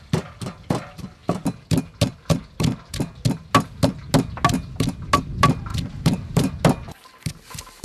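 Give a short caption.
Wooden pestle pounding in a wooden mortar, grinding chili, garlic and sugar into a paste.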